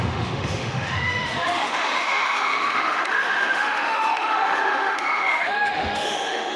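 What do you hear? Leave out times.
Basketball game sounds: sneakers squeaking on the hardwood court in short sliding chirps, and a basketball bouncing, with voices shouting in the background.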